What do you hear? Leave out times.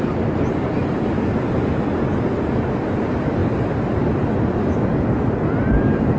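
Ocean surf washing on a beach, a steady low rush of waves with wind on the microphone.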